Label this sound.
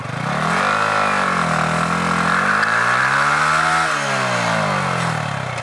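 motorcycle engine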